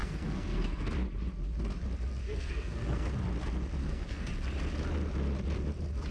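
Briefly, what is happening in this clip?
Wind rushing over the microphone with a steady low rumble from the trolley rolling along the roller zipline's rail.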